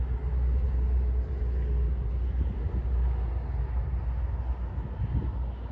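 Strong wind buffeting the microphone, a heavy low rumble, over the steady noise of highway traffic; it cuts off suddenly at the end.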